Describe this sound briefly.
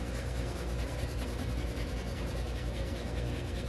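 Black colored pencil (pencil crayon) shading on paper with light, quick back-and-forth strokes: a soft, steady scratching.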